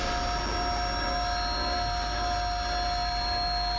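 A steady, held chord of several unwavering tones over a low rumble, cutting off suddenly just after the end.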